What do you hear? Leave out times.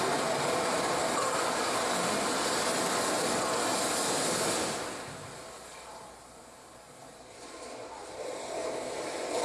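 Stage performance soundtrack of a loud rushing noise, like a train or a blast of air.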